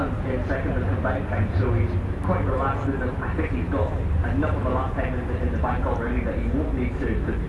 moto three free practice three ... copse corner ... olympus ls 14 integral mics ...
England, United Kingdom, 28 August 2021